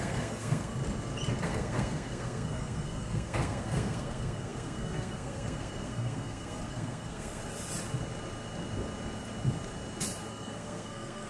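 Subway train running on its track: a steady rumble with a few scattered sharp clicks and knocks, growing gradually quieter toward the end.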